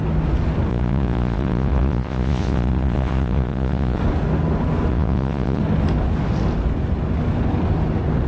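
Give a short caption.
A boat under way: its engine runs with a steady low hum under rushing water and wind buffeting the microphone.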